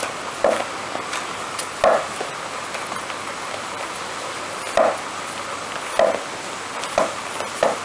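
A kitten playing with a soft ball on and around a cardboard scratching pad on a wooden floor: irregular sharp knocks and thumps, about six louder ones with smaller taps between, over a steady background hiss.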